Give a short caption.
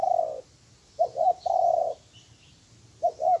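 Spotted doves cooing.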